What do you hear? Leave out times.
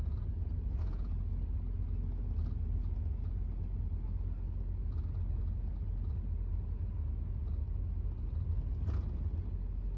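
Scania OmniLink K230UB single-deck bus heard from inside the saloon: its diesel engine and ZF automatic gearbox running as a steady low drone, mixed with road noise and a few knocks and rattles.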